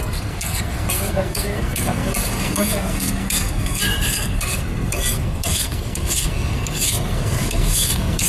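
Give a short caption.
Steel spatula scraping and stirring a hot chaat mixture on a flat steel griddle in rapid repeated strokes, with the food sizzling.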